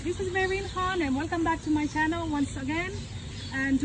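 A woman speaking in a run of syllables with a fairly high voice, over a faint steady hiss.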